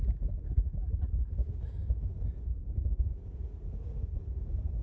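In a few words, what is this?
wind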